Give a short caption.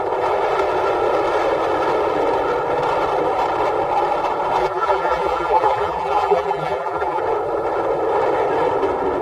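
Steady running rattle of a wheeled sled going down a wooden amusement-park slide track, starting abruptly and cutting off suddenly.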